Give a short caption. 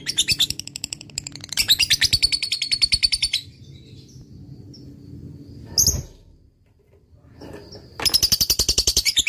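Lovebird ngekek: a long, fast, high-pitched chattering trill, in bursts.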